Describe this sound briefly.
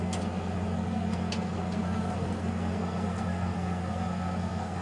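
Steady low machine hum of a street-food kitchen, with a few sharp clinks of metal utensils.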